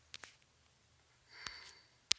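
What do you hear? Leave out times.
Scattered sharp clicks, about ten in all.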